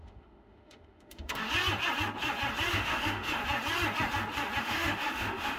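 Ford Cortina 2.3 V6 engine cranking over on its starter motor without firing, starting abruptly about one and a half seconds in with an even pulsing churn and a starter whine. This is a spark check with a plug pulled, and no spark shows.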